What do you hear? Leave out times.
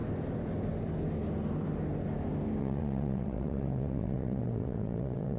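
Kawasaki ZX-25R's 250 cc inline-four idling steadily through a DX Generation Pro Race aftermarket exhaust with the dB killer removed.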